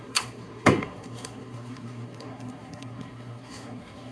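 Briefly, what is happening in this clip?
Hands handling sticky tape and newspaper on a cardboard tube.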